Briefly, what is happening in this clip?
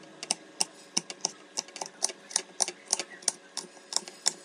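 Kitchen knife dicing red pepper on a wooden cutting board.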